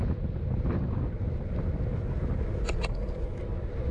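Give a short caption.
Wind buffeting the microphone of a moving action camera, a steady low rumble with a faint steady hum and a few brief clicks.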